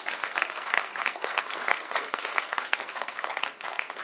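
Audience applauding: many hands clapping at once, beginning to thin out near the end.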